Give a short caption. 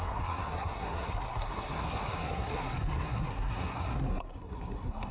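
Wind rushing and buffeting over the microphone of a camera on a moving road bicycle, a steady low rumble with frequent short thumps, mixed with road noise from motor traffic going by.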